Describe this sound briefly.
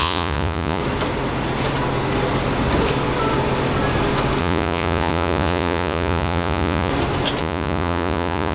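Stiff clear plastic cake-box cover being handled and fitted over a cake: crinkles and light clicks of the plastic.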